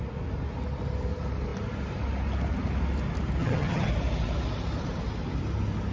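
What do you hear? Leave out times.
Wind buffeting the microphone while cycling through city streets.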